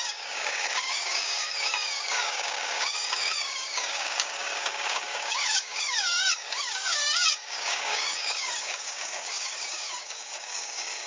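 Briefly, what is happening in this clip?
Wood lathe turning a wooden rolling-pin blank while a hand-held chisel cuts the spinning wood, with a continuous scraping hiss.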